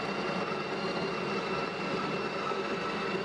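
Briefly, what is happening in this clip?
Breville Barista Express's built-in burr grinder grinding espresso beans into the portafilter: a steady motor whine that rises briefly in pitch as it starts.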